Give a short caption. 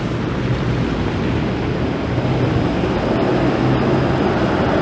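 Wet-road traffic.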